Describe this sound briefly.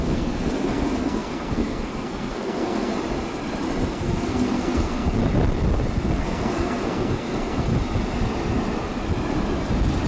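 Freight train of container flat wagons passing close by: a steady, loud rumble of wheels on the rails.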